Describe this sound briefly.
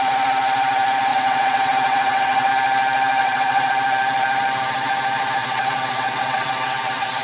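Tormach PCNC 1100 CNC mill thread-milling an internal thread in brass.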